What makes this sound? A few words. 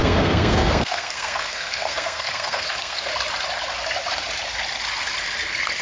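stream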